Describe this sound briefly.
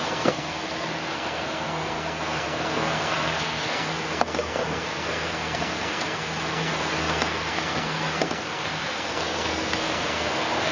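A boat's engine running steadily at trolling speed, with a low hum under the rush of water and wind. A few brief knocks stand out over it.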